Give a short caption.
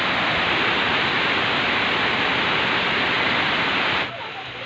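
Garlic cloves and tomato wedges sizzling in oil in a wok over an open wood fire: a steady frying hiss.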